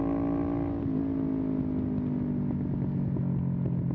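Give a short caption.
A 1993 Suzuki GS500E's parallel-twin engine running loud through a Takkoni slip-on exhaust with the dB-killer removed. It holds a steady pull.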